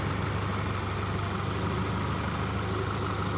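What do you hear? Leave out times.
Honda 16-valve four-cylinder engine idling steadily on compressed natural gas through a newly fitted CNG injector rail. The idle has a little shake, which the owner puts down to injectors and a reducer that have sat unused for about a year.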